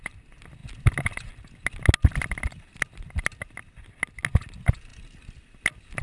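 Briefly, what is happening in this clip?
Downhill mountain bike clattering over a rough dirt trail at speed: a dense run of irregular knocks and rattles, with louder clusters as it hits bumps, over a steady rush of tyres on dirt.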